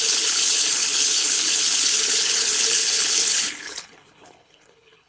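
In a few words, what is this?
alarm clock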